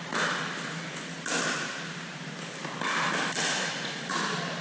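Pickleball rally: sharp pops of paddles striking the hollow plastic ball, and the ball bouncing on the court, five hits in all, echoing in the large hall.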